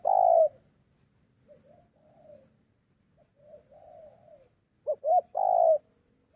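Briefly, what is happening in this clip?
Spotted doves cooing.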